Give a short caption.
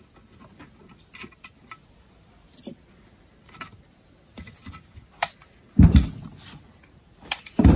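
Small metal parts of a Motorcraft 2150 two-barrel carburetor and hand tools clicking and clinking as the carburetor is taken apart by hand, with several louder knocks and some scraping and rustling in between.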